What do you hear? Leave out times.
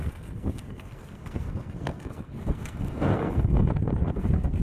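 Wind buffeting an action camera's microphone while skiing downhill, mixed with the hiss and scrape of skis on snow.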